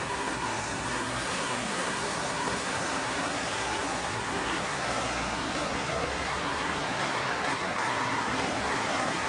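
City street traffic: a steady wash of car engines and tyre noise, growing slightly louder toward the end.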